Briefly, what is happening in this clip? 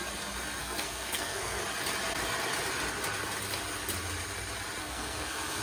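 Lionel O gauge NW2 switcher model running on three-rail tinplate track: a steady rumble of the electric motor, gears and metal wheels on the rails.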